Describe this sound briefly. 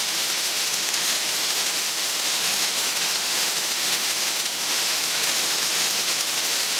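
Light hail falling steadily: a dense, even patter of small pellets striking plants, rocks and the surface of a garden pond.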